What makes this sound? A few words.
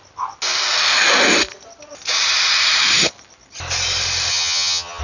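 spray can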